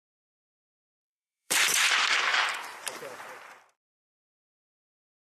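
A single sniper rifle shot that starts abruptly about one and a half seconds in, its report rolling and echoing as it fades away over about two seconds.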